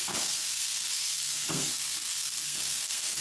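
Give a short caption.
Marinated beef strips sizzling on a Korean barbecue grill pan, a steady bright hiss.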